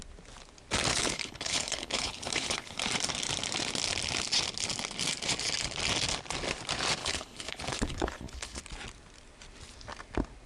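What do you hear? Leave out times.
Plastic snack bag of fried shrimp-salt rice crackers crinkling as it is handled and opened.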